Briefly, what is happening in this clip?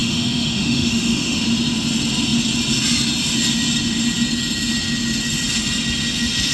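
Belgian NMBS AM96 electric multiple unit pulling out and running past.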